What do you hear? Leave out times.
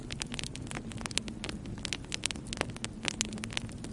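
Wood fire burning in a fireplace, with irregular sharp crackles and pops from the logs over a steady low hum.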